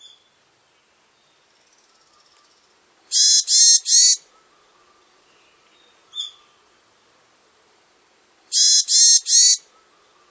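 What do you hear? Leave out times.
Varied tit calling.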